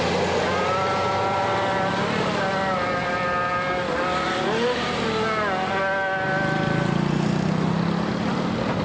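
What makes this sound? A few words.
bus horn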